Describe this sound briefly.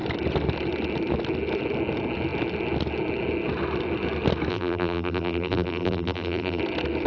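Mountain bike rolling at speed along a concrete lane, heard through a bike-mounted camera: a steady rush of wind on the microphone mixed with tyre rumble, and small rattles and clicks from the bike throughout.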